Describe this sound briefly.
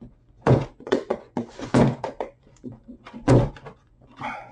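Fingers picking, tapping and scratching at a clear plastic figure box and its taped lid, giving a string of sharp clicks and knocks.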